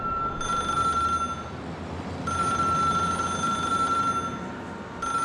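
Payphone ringing with a steady high tone, in rings of about two seconds separated by short pauses, over a low rumble of city traffic.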